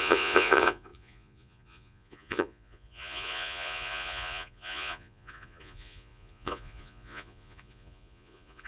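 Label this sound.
cordless drill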